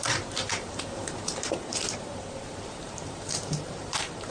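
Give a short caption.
Foam padding being peeled and torn by hand off a battery pack's cells: faint, scattered crackles and soft clicks.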